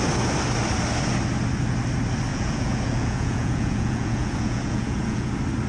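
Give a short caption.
Small waves lapping on a beach and wind on the microphone, over a constant low hum.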